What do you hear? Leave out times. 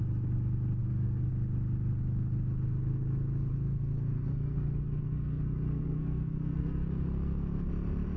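Harley-Davidson Street Bob's Milwaukee-Eight V-twin heard from the rider's seat while cruising, the engine speed easing off and picking up again a few times.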